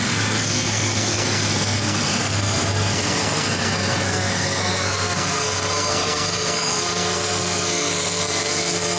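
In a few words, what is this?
drone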